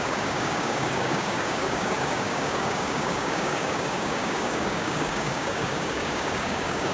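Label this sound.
stream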